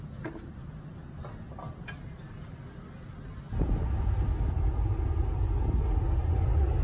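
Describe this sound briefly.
Knife trimming fat from a large raw beef rib section on a plastic cutting board: scattered sharp knocks and cuts over a steady low background drone.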